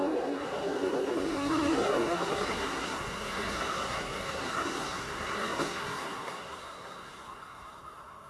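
Amtrak ACS-64 electric locomotive's air horn holding a steady chord, cutting off about two seconds in. Then the wheels of the passenger cars run past on the rails, fading as the train moves away.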